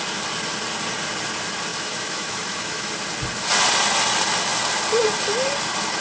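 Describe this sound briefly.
Sliced pork and shiitake mushrooms sizzling in a hot stainless-steel frying pan.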